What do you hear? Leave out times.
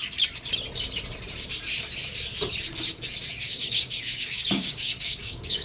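A flock of budgerigars chattering without pause: a dense, steady mass of overlapping chirps and warbles.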